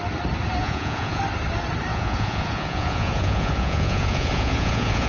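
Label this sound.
crane engine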